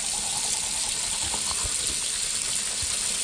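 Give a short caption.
Toothbrush scrubbing against teeth in quick, scratchy strokes.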